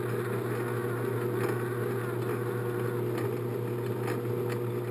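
Late-1950s 10-inch Sheldon lathe running steadily under power with a constant hum, during a light thread-cutting pass on PVC with the half nut engaged. A few faint ticks come through from about one and a half seconds in.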